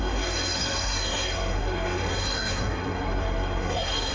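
MBTA diesel locomotives rolling slowly through a rail yard, their wheels squealing high-pitched on the rails several times over a low, steady rumble.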